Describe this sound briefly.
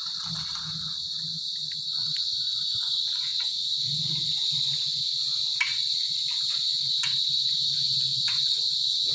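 Insect chorus.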